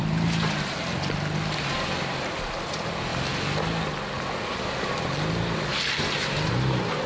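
Off-road 4x4's engine revving up and easing off about six times as it crawls over a rocky obstacle, over a steady rushing noise.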